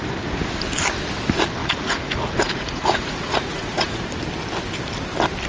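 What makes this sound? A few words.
chewing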